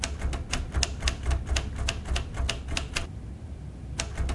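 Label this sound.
typewriter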